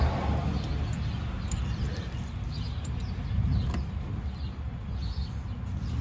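A few small clicks from a tire plug insertion tool being forced into a car tire's tread, over a low steady outdoor rumble of distant traffic with faint bird chirps.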